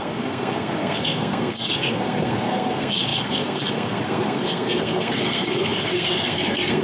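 Sparrows chirping in short, scattered bursts over the faint steady hiss of pouring rain.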